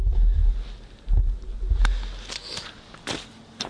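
Boots walking across snow-covered pond ice, with a heavy low rumble on the microphone over the first couple of seconds and a few sharp clicks later on.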